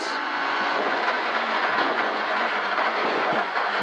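Ford Escort Mk2 rally car's engine running hard, heard from inside the cabin together with gearbox and road noise, steady and loud.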